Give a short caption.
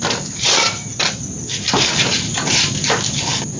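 Irregular clicks and knocks of metal parts handled on a bare Mitsubishi 4D33 engine block during assembly, over a steady, high chirping of crickets.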